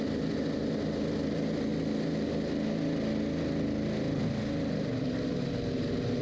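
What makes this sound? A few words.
boat engine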